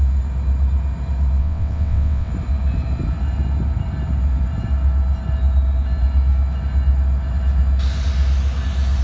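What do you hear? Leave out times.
BNSF diesel locomotive running as it moves slowly along the track, a steady low engine rumble.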